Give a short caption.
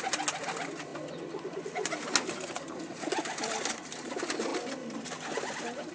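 Several Dutch High Flyer pigeons cooing, their low wavering coos overlapping without a break, with scattered sharp clicks and taps.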